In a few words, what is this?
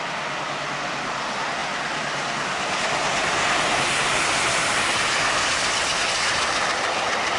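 freight train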